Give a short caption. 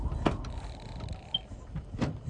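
Low steady rumble with a few sharp clicks scattered through it.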